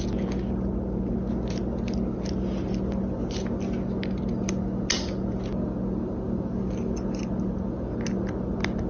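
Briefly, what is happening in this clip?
Sharp metallic clicks and snaps of a 1920s Best padlock worked with its key, the key turning and the brass core being drawn out and set back. The clicks come singly and scattered.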